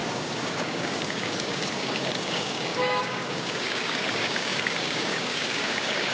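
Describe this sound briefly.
Batter-coated raw banana bajji deep-frying in a kadai of hot oil, the oil sizzling and bubbling steadily.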